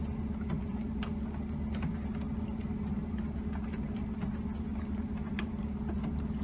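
A steady low hum with scattered light taps of raindrops throughout.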